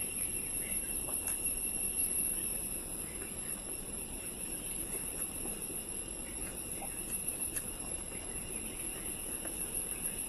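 Steady high-pitched drone of insects in the trees, one unbroken ringing tone with overtones, with a few faint clicks over it.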